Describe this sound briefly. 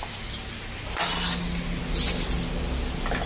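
Kitchen knife cutting green capsicum and onion on a wooden cutting board: sharp knocks of the blade on the board, unevenly spaced, in short runs.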